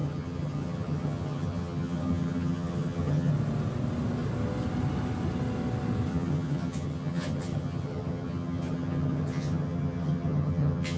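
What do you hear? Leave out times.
City bus interior on the move: a steady low engine and road drone with a few sharp rattling clicks.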